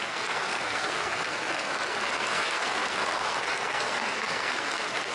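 An audience applauding, a dense steady clatter of many hands clapping that starts to fade near the end.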